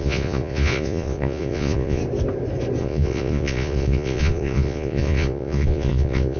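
Hands working a woven cotton potholder off the pegs of a potholder loom: scattered light clicks and soft rustles, with a few soft low knocks as the loom and crochet hook shift.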